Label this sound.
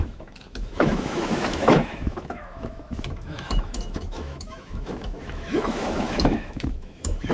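water splashing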